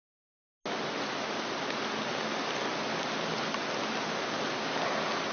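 Steady hiss of heavy rain that cuts in about a second in, with a few faint drop ticks.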